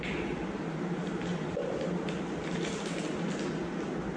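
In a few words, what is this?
pouring liquid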